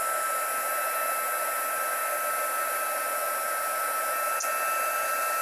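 Embossing heat tool blowing steadily, a rush of hot air with a steady whine from its fan, as it melts clear embossing powder on stamped cardstock.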